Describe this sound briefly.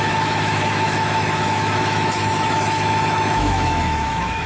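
New Holland 3230 tractor's diesel engine running while pulling a loaded trailer up a slope, with a steady high whine over it.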